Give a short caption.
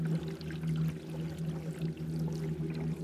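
Electric trolling motor running steadily with a low hum, water swishing and trickling around the boat.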